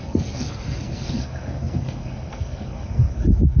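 Clamp mount for a GPS unit being tightened onto a car dashboard: quiet handling with a few faint clicks, then a quick run of low knocks about three and a half seconds in.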